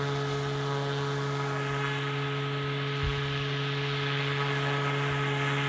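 Electric motor and three-bladed rotor of a SAB Goblin 500 Sport RC helicopter humming at a steady pitch, the rotor still at full head speed with the helicopter on the grass.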